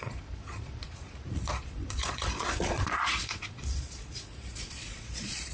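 Masking tape being peeled slowly off the edge of a watercolour-paper postcard: a few faint short crackles and rustles of tape lifting from paper, mostly around the middle.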